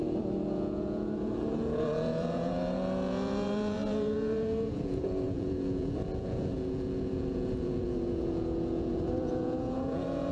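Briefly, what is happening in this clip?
2002 Suzuki GSX-R1000's inline-four engine running at speed, heard from on board with heavy wind noise.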